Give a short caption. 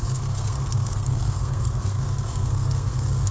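Steady low road rumble and engine drone of a car cruising on a highway, heard from inside the cabin, with an even hiss of tyres on a wet road and rain over it.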